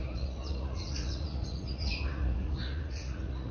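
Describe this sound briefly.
Outdoor ambience.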